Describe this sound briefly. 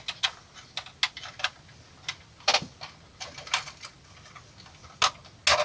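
Irregular small plastic clicks and taps as the front piece of a WPL B-24 GAZ-66 RC truck model's plastic cab is handled and pressed into place.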